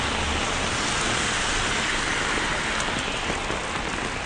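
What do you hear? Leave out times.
Heavy rain falling steadily on a city street.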